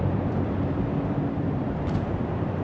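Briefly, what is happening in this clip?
Large electric hangar door running as it opens: a steady mechanical drone with a low hum, and a couple of faint clicks.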